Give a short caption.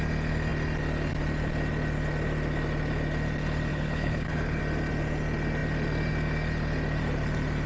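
ATV engine running steadily under way.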